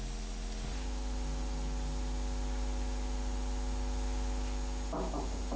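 A steady electrical hum with several overtones, shifting slightly about a second in, with a few short soft sounds near the end.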